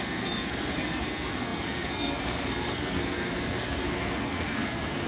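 Machine-shop machinery running steadily, a constant hum and hiss with no pauses.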